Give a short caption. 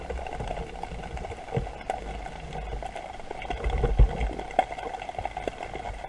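Underwater sound picked up by a diver's camera: muffled water movement with low, irregular rumbling swells over a steady hum, and a few sharp clicks.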